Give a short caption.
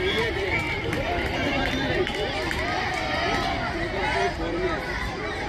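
A crowd of spectators and players shouting and calling out over one another, many voices at once.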